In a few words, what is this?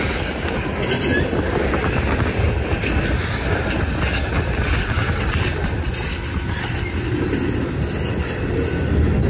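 freight train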